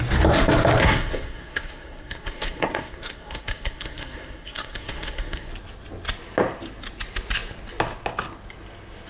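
Kitchen knife cutting celeriac on a chopping board: irregular crisp clicks and knocks of the blade, with a few louder strikes.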